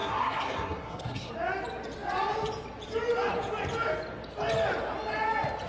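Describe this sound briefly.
Basketball game in a large arena: a ball dribbled on the hardwood court in short knocks, under a steady murmur of crowd and player voices.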